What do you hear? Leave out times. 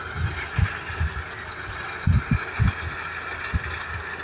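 Tractor and lentil-reaping machine running steadily, heard as a faint, even drone.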